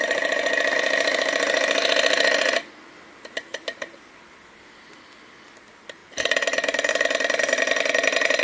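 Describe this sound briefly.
Small model thermoacoustic (lag) engine running, heated at the hot end of its glass tube by a small spirit burner: a steady, fast mechanical whirr from its piston and flywheel, with a steady high-pitched whine.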